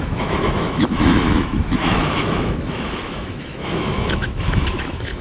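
Wind rumbling on a body-worn camera's microphone, with scattered rustling and handling noises.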